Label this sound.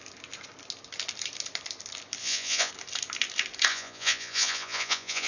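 plastic bag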